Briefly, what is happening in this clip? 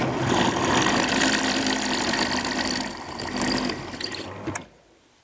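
Bench drill press running and drilling into an aluminium block, first with a thin bit.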